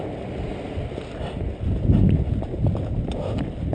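Running footsteps on a concrete floor, an uneven series of low thuds with a few light clicks.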